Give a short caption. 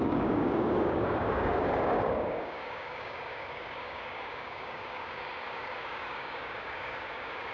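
Eurofighter Typhoon's twin Eurojet EJ200 turbofans at takeoff power: a loud, steady jet roar as it rolls and climbs away.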